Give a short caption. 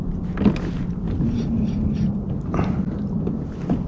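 Wind on the microphone and water lapping against a sit-on-top fishing kayak's hull, with three light knocks on the kayak.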